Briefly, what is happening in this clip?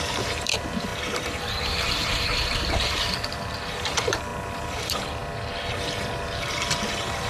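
Boat noise: a steady motor hum over water noise, with scattered sharp knocks and clicks.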